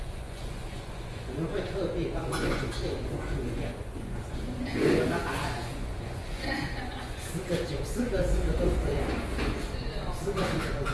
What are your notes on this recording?
In the restaurant, Binaural recordings, Zoom H4n+ Soundman OKM II